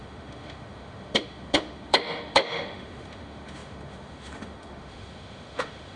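Hammer strikes: four sharp knocks about 0.4 s apart, then two more near the end.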